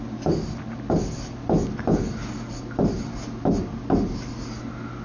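Handwriting with a stylus on a tablet screen: about seven short, scratchy pen strokes, roughly one every half second, with a faint scratching between them.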